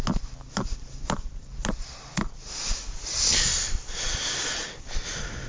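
Tent pegs being hammered into the ground: sharp, evenly spaced knocks about two a second, stopping about two and a half seconds in. A rustling hiss follows, over a low rumble.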